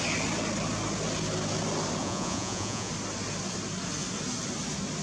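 A motor engine running steadily, its low hum under a loud, even rushing noise.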